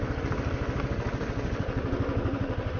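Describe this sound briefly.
Motorcycle engine running steadily while riding over a rough gravel track, with faint clatter from the loose surface.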